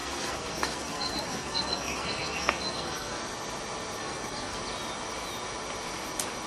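Steady outdoor background noise with a few faint, short clicks.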